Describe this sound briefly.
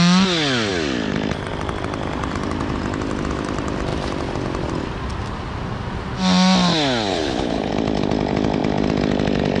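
Two-stroke chainsaw idling between short revs of the throttle.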